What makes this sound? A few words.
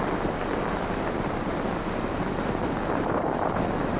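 film soundtrack noise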